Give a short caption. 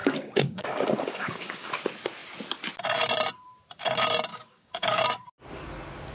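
Crackling crunch of crispy fried pork skin: a knife cutting through crisp pork belly crackling.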